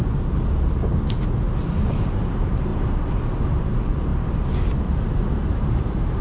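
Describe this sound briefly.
Steady low road rumble inside the cabin of a 2021 Audi Q3 cruising at highway speed, with a few faint brief ticks.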